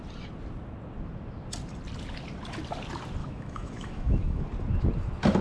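Water splashing as a hooked tautog thrashes at the surface and is lifted out on the line, over a steady rumble of wind on the microphone. Several low thumps and a sharp knock come near the end.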